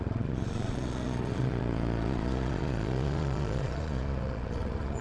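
ATV engine revving up from a pulsing idle as it is put in forward gear. It holds the higher revs for a couple of seconds, then drops back to idle about four seconds in.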